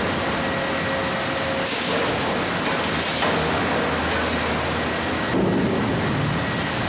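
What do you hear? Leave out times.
Sawmill log-handling conveyor running: a loud, steady mechanical din of chains and rollers under a low hum, with a thin whine coming and going. Sharp knocks now and then as logs shift or strike the steel frame.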